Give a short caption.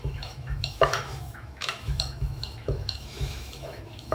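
Wooden rolling pin rolling out a round of puri dough on a wooden board, giving irregular light knocks and clicks as it goes back and forth.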